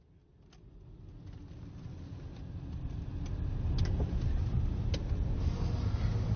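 Car driving along a wet road, heard from inside the cabin: a low engine and tyre rumble that fades in from near silence and grows steadily louder, with a few faint clicks.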